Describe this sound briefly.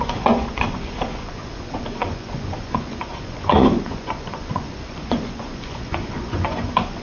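Screwdriver tightening the mounting screws of a ceiling light fixture's metal base: irregular small clicks and scrapes.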